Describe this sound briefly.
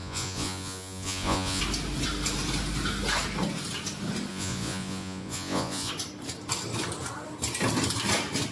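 Closed-end plastic zipper slider mounting machine running, its mechanism making rapid, irregular metallic clicking and clatter over a steady hum.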